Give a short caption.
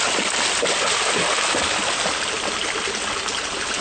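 Shallow stream trickling steadily over rock, with a German Shepherd's paws splashing through the water in several short bursts.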